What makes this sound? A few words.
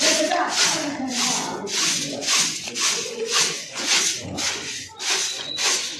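broom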